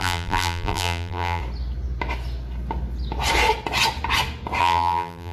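Metal spoon scraping thick condensed milk out of a bowl: a series of short scraping strokes against the bowl, some with a brief ring.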